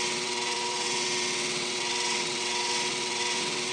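Shear-sharpening machine's spinning polishing disc with a hair-shear blade held against it: a steady hiss of the blade being polished, over the machine motor's steady hum.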